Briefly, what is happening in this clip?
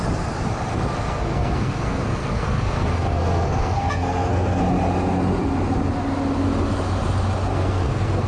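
Road traffic heard from a moving motorcycle: heavy trucks' engines running with tyre and wind noise.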